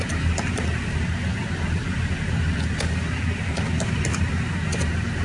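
Keys on a Panasonic CF-29 laptop keyboard clicking a handful of times, irregularly spaced, as a command is typed, over a steady low hum.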